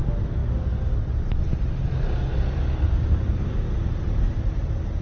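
Road traffic: the engines of cars and vans in a slow-moving queue, a steady low rumble.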